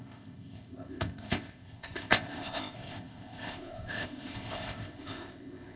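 Steel wire being fed by hand through the metal guide hole and rollers of a chain-link fencing machine: light metallic scraping with scattered clicks, the sharpest few between about a half and two seconds in.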